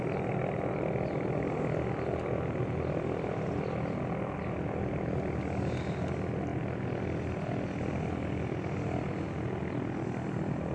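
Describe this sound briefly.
Helicopter hovering overhead.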